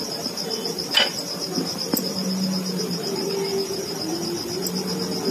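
Cricket trilling steadily in a fast, even pulse, with one sharp click about a second in. The sound cuts off abruptly near the end.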